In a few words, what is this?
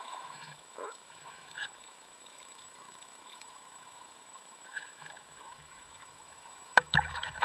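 water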